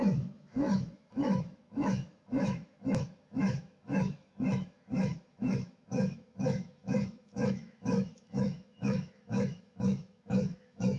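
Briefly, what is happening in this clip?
Lion roaring bout: two or three long, full roars open it.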